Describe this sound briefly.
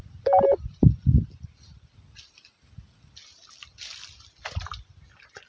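Small splashes and plops of a fishing lure being twitched across the surface of a creek.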